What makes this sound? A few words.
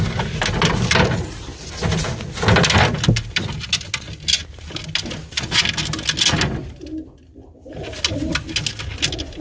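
pigeon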